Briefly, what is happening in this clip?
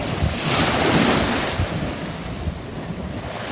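Small sea waves breaking and washing up a sandy shore.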